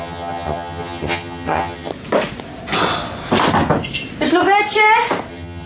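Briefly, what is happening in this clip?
Footsteps and a few knocks.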